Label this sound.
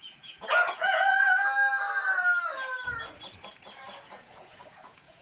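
rooster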